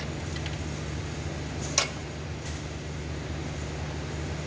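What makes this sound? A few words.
ratchet wrench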